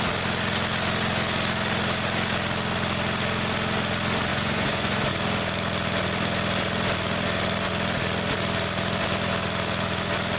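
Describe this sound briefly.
Craftsman LT1000 riding mower engine running steadily while the mower stands still, test-run on fresh oil after the old oil was found thinned with gasoline. The owner suspects a sticking carburetor float.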